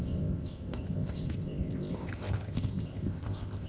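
Feet in slide sandals wading through ankle-deep floodwater on a paved street, the water sloshing and splashing with each step, over a heavy rumble of wind on the microphone.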